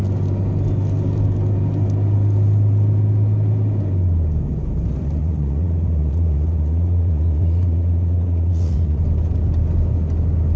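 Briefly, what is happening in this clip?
A moving car's engine and road noise, a steady low drone that steps in pitch a few times.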